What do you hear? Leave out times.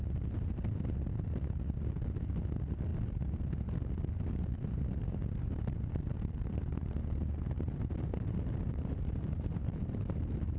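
Honda Varadero motorcycle's V-twin engine running at a steady cruising speed, with a loud, steady low rumble of wind buffeting the bike-mounted camera's microphone.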